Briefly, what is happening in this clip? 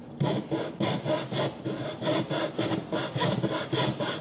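Fine-toothed hand saw cutting through a small strip of wood in quick back-and-forth strokes, stopping briefly a few times.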